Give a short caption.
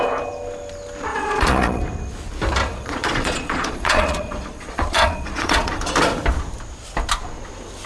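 Scattered knocks, clanks and rustling of hands-on work at a ladder leaned against a corrugated-steel water tank.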